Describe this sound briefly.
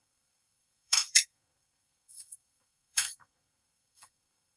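A few short clinks and knocks of kitchen utensils, a bowl and a pair of tongs, being set down on a prep table, about five separate sounds with silence between them.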